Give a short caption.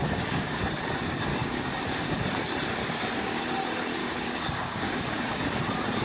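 Wind rushing over the microphone and road noise from a bicycle riding along a paved road, with motorcycles passing a few times.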